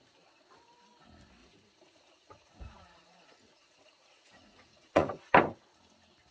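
Two sharp wooden knocks about half a second apart, about four and a half seconds in: a planed plank being laid down onto a stack of planed boards.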